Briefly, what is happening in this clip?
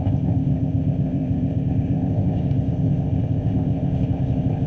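A machine running with a steady low drone, heard underwater, unchanged throughout.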